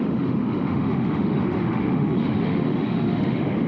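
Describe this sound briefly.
Chengdu J-7 fighters' jet engines at takeoff: a steady loud rush of jet noise.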